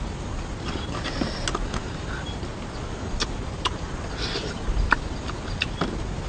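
Grilled freshwater clam shells handled by hand: scattered small sharp clicks and taps as the shells are pried open and the meat is picked out.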